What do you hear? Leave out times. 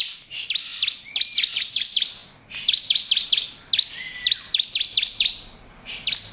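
Bar-winged prinia (ciblek) singing: a long run of short, rapid trills of repeated notes, phrase after phrase with brief gaps, some phrases opening with a short rising note.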